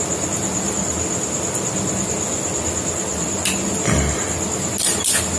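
Three sharp clicks in the second half from bypass pruning shears snipping an adenium stem tip. Under them runs a steady high trill of crickets and a low hum.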